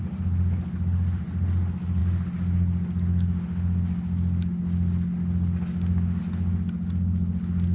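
A low, steady engine drone that throbs evenly about three times a second, with a few faint clicks over it.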